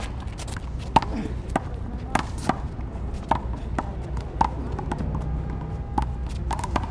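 One-wall handball rally: the small rubber ball (a 'big blue') smacking off players' hands, the concrete wall and the ground, about a dozen sharp slaps at uneven intervals.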